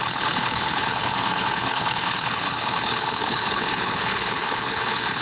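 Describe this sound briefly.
A few sharp clicks over a low hum.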